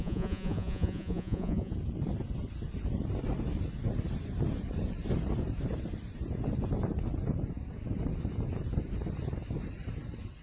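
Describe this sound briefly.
Wind buffeting the microphone of a phone.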